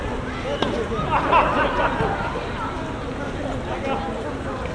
Waniminamihama, Ōtsu-shi, Shiga-ken, Japan - 201812241051 Wani Public Tennis Court and Athletic Ground
Title: 201812241051 Wani Public Tennis Court and Athletic Ground
Date: 201812241051
Recorder: Zoom F1
Microphone: Roland CS-10EM
Location: Wani, Otsu, Shiga, Japan
GPS: 35.159310, 135.923385
Content: binaural tennis japan japanese people traffic wind sports children adults talking crow
24 December 2018, 10:51